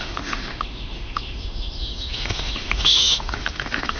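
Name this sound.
macaque infant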